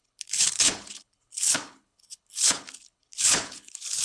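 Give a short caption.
Kitchen knife cutting a head of green cabbage into pieces on a plastic cutting board.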